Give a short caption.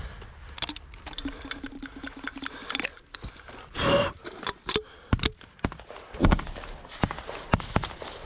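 Small-arms fire at close range: scattered single shots and short bursts of rifle fire.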